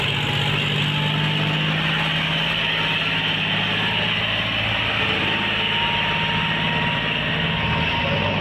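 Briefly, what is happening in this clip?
John Deere 5036 D tractor's diesel engine running hard under load as it pulls a heavily loaded trolley of soil through loose sand.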